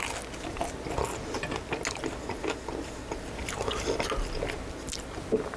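Close-up chewing of a mouthful of sauce-dipped pizza crust: soft, wet mouth sounds with a few sharp clicks.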